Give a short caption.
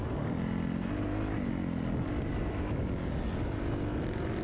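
Four-stroke dirt bike engine running loud, its pitch rising and falling again and again as the throttle is opened and closed.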